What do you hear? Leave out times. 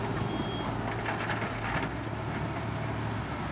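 Heavy diesel earthmoving machinery working: a low engine running steadily, its pitch shifting several times, with scattered knocks and clanks.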